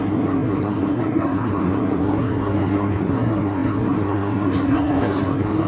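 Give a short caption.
Steady background hum and hiss with one constant tone.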